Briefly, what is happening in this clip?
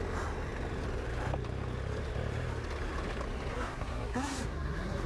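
KTM 1290 Super Adventure R's V-twin engine running steadily while riding, over an even rushing noise.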